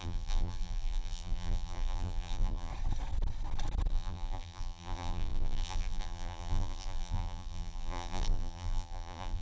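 Mountain bike descending a bumpy dirt singletrack at speed. Loud wind rumble buffets the microphone, and the 1994 GT Zaskar LE hardtail rattles and knocks over roots and bumps, its tyres running on dirt. There is a sharper knock near the end.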